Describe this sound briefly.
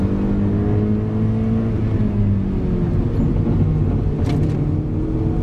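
Mazda MX-5 NB's four-cylinder engine heard from inside the cabin, revving slowly upward under load.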